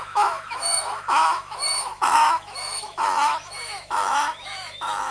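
Hens clucking in short calls, about two a second.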